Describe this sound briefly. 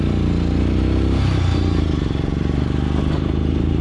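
Motorcycle engine running steadily while riding along a city road, heard from the rider's seat.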